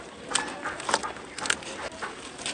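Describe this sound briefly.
Hands squeezing and breaking blocks of red dirt soaked in a tub of muddy water. Wet squelching and sloshing runs throughout, broken by irregular sharp crackles as the dirt crumbles apart.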